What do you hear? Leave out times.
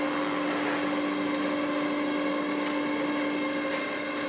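Bag-compressing press machinery running with a loud, steady hum. The tone holds throughout.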